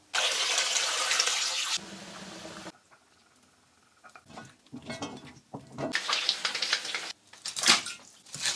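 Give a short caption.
A string of short kitchen cooking sounds broken by silent cuts.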